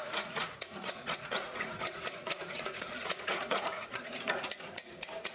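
Wire whisk beating raw eggs in a stainless steel bowl, the wires clicking rapidly and rhythmically against the metal.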